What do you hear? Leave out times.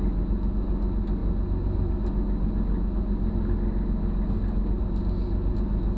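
Rally-prepared BMW E36 325's straight-six engine idling steadily while the car is stationary, heard from inside the stripped cabin.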